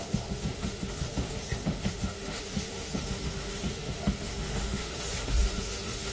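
Diced onion frying in oil in a nonstick pot, stirred with a silicone spatula: a quiet sizzle with soft, irregular taps and scrapes of the spatula against the pot.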